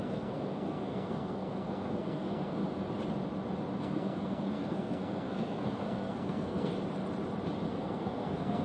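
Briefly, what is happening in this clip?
Passenger train pulling out of a station, heard from an open coach doorway.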